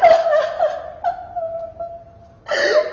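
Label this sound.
crying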